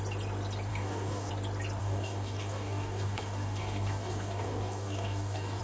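Water dripping and trickling in a crab terrarium's water basin, many small irregular drops over a steady low hum, with one sharp click a little past halfway.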